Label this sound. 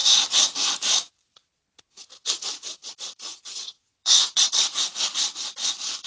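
sanding block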